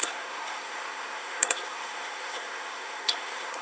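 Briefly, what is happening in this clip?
Computer mouse clicking.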